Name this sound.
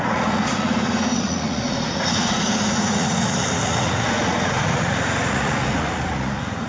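fire engine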